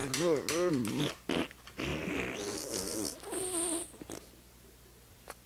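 A man's voice making wordless vocal noises for a mock fight, in two stretches with a pitch that rises and falls over and over. A single sharp click comes near the end.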